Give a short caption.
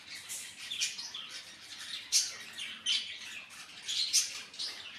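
A flock of caged budgerigars and ringneck parakeets chirping and chattering, many short high calls overlapping.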